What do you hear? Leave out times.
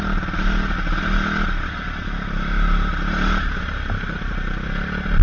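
Pit bike engine revving up and easing off again and again as it is ridden, heard close from the rider's helmet camera.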